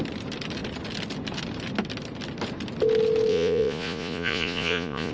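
An outgoing phone call's ringing tone, a steady beep sounding once for just under a second about three seconds in, over steady rain noise on the vehicle and a few sharp clicks.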